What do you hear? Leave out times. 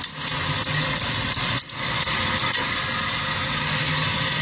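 Road and engine noise inside a moving Honda car.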